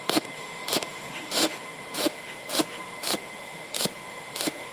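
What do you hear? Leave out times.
Stick (arc) welding on the teeth of a broken metal gear, building the worn teeth back up with weld.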